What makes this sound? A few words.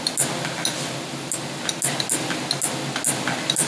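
stylus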